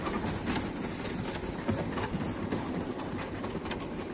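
Roller coaster train climbing a chain lift hill: a steady, loud rattling clatter from the track and lift chain.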